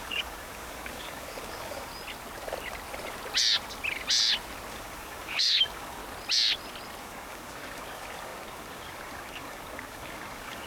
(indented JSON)
{
  "title": "Lone Pine, CA, USA - Birds at Sunrise on Owen's River",
  "date": "2022-08-26 06:10:00",
  "description": "Metabolic Studio Sonic Division Archives:\nDawn chorus of birds on Owen's River during sunrise. One mic placed near a tree and another mic placed near the surface of the river",
  "latitude": "36.62",
  "longitude": "-118.04",
  "altitude": "1106",
  "timezone": "America/Los_Angeles"
}